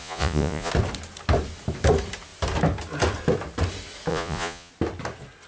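Footsteps climbing a staircase: a steady series of heavy thumps on the treads.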